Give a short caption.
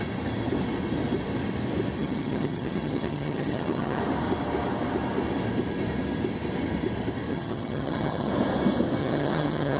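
Air horn of a diesel freight train led by a Canadian National EMD SD70M-2, sounding for a level crossing.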